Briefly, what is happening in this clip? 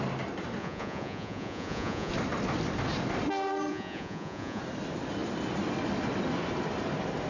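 A heritage train's carriages and wagons rolling past on the track, giving a steady wheel and running-gear noise.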